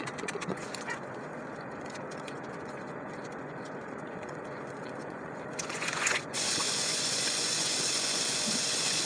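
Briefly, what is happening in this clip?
Bathroom tap running into the sink as hands are washed.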